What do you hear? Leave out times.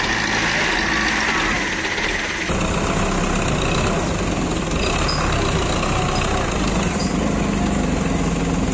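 Belarus 510 tractor's diesel engine running steadily under load as it hauls a fully loaded trolley through canal water.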